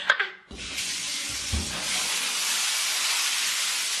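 Shower running: a steady hiss of spraying water that starts about a second in, with a couple of dull low thumps in the first two seconds.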